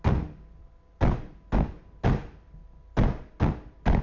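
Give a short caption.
Metal cake pot holding sponge batter knocked repeatedly to settle the batter level.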